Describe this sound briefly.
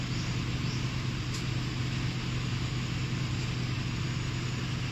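Steady low hum of a car engine idling, with a few faint bird chirps.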